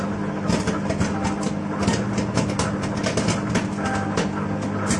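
Microwave oven running with a steady low hum while popcorn kernels pop inside it in many quick, irregular cracks.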